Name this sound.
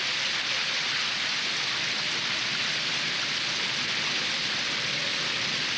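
rain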